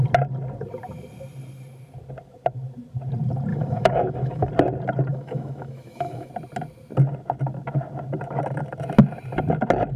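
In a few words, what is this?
underwater water noise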